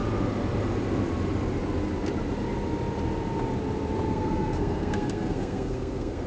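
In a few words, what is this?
car interior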